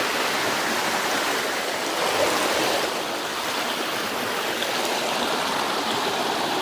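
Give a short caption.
Shallow stream running over stones.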